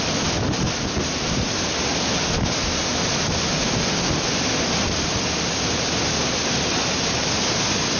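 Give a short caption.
Hurricane eyewall wind with driving rain: a loud, constant rush of noise, the wind buffeting the microphone.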